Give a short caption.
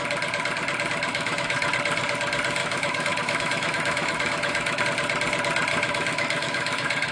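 Scratch-built, spirit-fired flame licker (vacuum) engine running steadily at speed with an even, fast mechanical patter and a few steady tones; it runs very smooth and very quiet.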